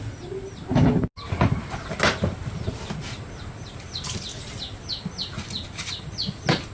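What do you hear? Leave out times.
Chickens clucking and cheeping.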